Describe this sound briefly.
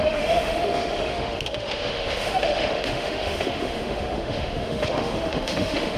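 Youth ice hockey play heard from the ice: skates scraping, and sticks and puck clacking in frequent sharp knocks. Indistinct shouting echoes in the rink.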